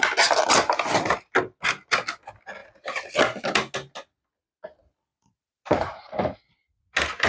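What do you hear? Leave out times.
Cardboard Funko Pop box being opened and the vinyl figure pulled from its clear plastic insert.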